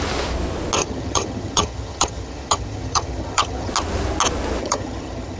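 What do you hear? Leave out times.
Fingernails tapping on glass perfume bottles.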